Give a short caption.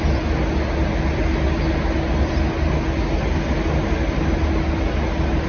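A V/Line N class diesel-electric locomotive idling steadily at a standstill, its EMD V12 two-stroke diesel giving a constant low rumble with a steady hum on top.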